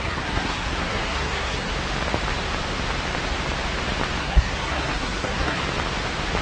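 Steady, even hiss of an old film soundtrack with no distinct sound on it, broken once by a brief low thump about four and a half seconds in.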